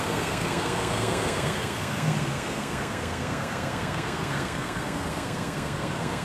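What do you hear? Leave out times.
Steady urban road traffic, cars passing in a continuous wash of noise.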